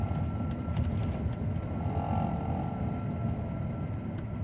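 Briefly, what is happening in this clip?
Caterpillar C13 diesel engine of a 2007 MCI D4500CL coach, heard on board while the bus is under way.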